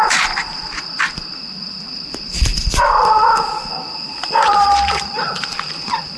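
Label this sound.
dog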